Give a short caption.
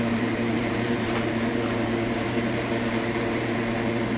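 Plastic bag and foil component wrappers crinkling and crackling as they are opened and handled, over a steady electrical hum.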